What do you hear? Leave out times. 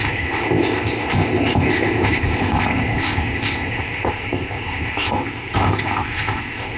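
Doodle puppies play-fighting.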